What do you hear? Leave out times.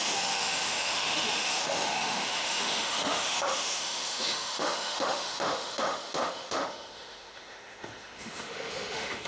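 A hammer driving a small nail into the wooden post of a sand sieve frame to hold the cord in place.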